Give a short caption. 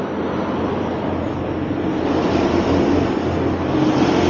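Street traffic.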